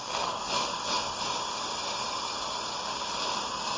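Dental implant surgery: a steady hiss of suction with a faint steady whine from the slow-speed implant handpiece as the final 3.8 mm drill prepares the osteotomy in a fresh extraction site.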